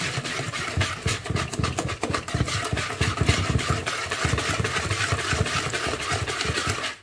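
Wire whisk beating a thick egg, sugar and ground-almond batter by hand in a bowl, in fast, even strokes that stop near the end.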